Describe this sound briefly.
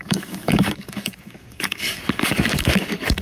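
Handling noise from a phone being carried and moved about: scattered sharp clicks and knocks.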